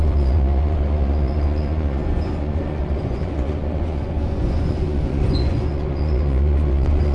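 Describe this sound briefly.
Inside a Scania Omnicity CN230UB single-decker bus on the move: the diesel engine and drivetrain rumble deeply, under a whine that drifts slowly up and down in pitch with road speed.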